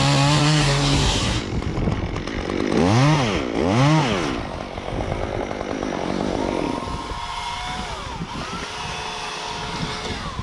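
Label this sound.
chainsaw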